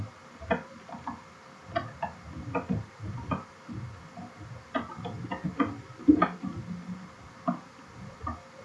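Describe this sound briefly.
Computer keyboard typing: faint, irregular key clicks.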